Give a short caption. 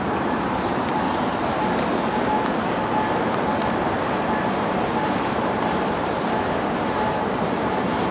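Steady running noise aboard a moving sightseeing ship: the engine's hum and water rushing past the hull, with a faint steady whine over it.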